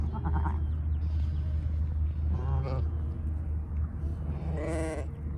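Sheep bleating three times, about two seconds apart; the last call, near the end, is the loudest and longest, with a wavering pitch. A steady low rumble runs underneath.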